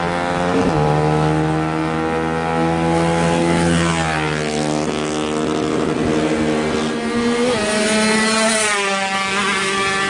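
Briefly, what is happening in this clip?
Two-stroke Yamaha F1ZR race motorcycles revving hard around the track. The engine pitch climbs through each gear and drops at every shift, over and over.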